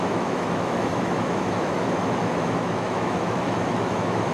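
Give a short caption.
MARC commuter train standing at the platform with its locomotive running: a loud, steady, even rumble and hiss with a low hum.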